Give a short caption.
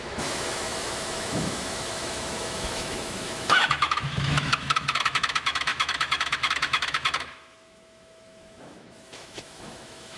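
Steady workshop background noise with a constant tone and occasional knocks.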